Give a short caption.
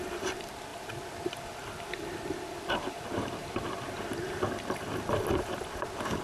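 Underwater sound in shallow surf: a steady hiss of moving water scattered with sharp clicks and crackles, and a rushing swell a few times as waves break overhead and churn the water.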